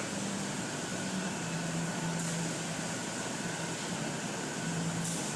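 Steady whir of a large running fan, with a low hum that comes and goes and a short high hiss twice.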